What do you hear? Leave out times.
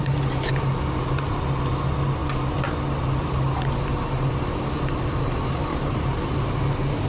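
Vegan oat-milk butter being scooped and dropped into a frying pan.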